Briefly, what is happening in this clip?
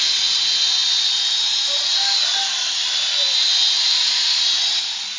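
Electric rotary car polisher with a wool buffing pad running against a car's door paint, buffing out dull paint.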